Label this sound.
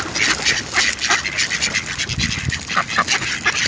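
duck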